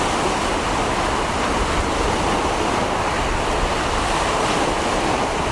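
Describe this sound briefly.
Steady rush of wind and choppy sea surf, with wind blowing across the microphone.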